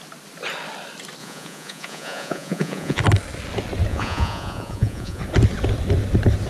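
Rustling and light knocks of handling noise on a moving camera. About two and a half seconds in comes a sharp knock, then an uneven low rumble of wind buffeting the microphone, with scattered clicks.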